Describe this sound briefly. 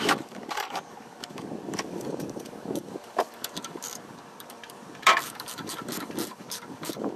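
A power tool driving the centre screw of a gear puller to pull the cam timing gear off a Ford 4.9-litre inline-six, running with a whine in two long bursts.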